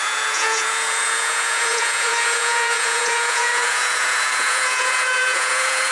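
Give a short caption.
Handheld rotary multi-tool spinning at high speed with a steady high whine as it grinds cured epoxy putty inside a steering wheel hub.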